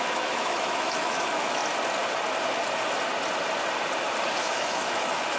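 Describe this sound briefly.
Flour-dredged pork chops frying in vegetable oil at about 350°F in a cast-iron skillet: a steady, dense crackling sizzle.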